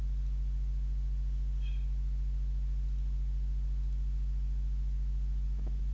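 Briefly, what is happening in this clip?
Steady low electrical hum, a deep tone with a stack of evenly spaced overtones above it, unchanging throughout.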